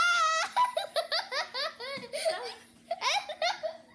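Boys laughing loudly: a long high-pitched laugh, then a quick run of short laughs, with another burst near the end.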